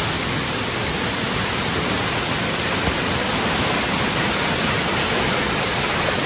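A river in flood, swollen by heavy rains, rushing steadily over rocks and rapids.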